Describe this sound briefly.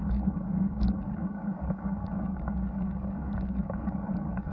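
Muffled, steady road noise from a bicycle-mounted camera climbing a highway: riding noise on the microphone with a constant low drone, and motor traffic passing on the road.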